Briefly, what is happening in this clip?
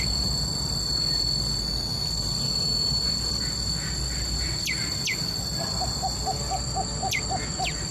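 A steady, high-pitched drone of insects.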